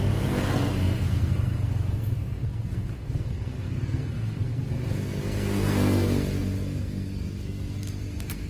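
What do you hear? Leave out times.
Motor vehicles passing close by.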